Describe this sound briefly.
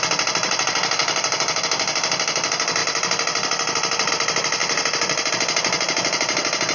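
Old single-cylinder piston air compressor running on its electric motor, the pump pounding in a fast steady beat as it builds pressure in the tank.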